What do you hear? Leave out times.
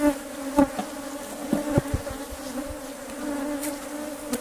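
A disturbed honeybee colony around an opened hive, a steady buzzing drone with bees passing close, the sound of a defensive colony that is stinging. Scattered short knocks run through it.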